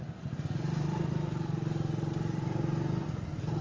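Motorcycle engine running at a steady, even pitch while the bike is ridden along the road.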